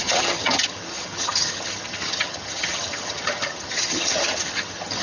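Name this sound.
ratchet wrench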